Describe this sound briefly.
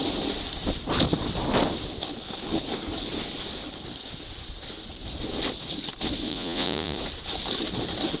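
Wind rushing over a body-worn action camera's microphone during a fast downhill ski run, with the edges hissing and scraping over packed snow.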